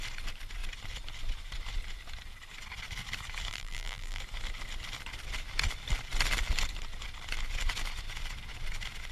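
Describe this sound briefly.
Mountain bike rolling downhill on a dirt trail, heard from a chest-mounted camera: continuous tyre noise and rattling of the bike over the bumps, with wind buffeting the microphone.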